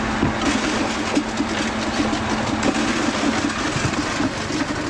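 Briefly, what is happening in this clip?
A steady motor running with a constant low drone, amid a continuous busy clatter.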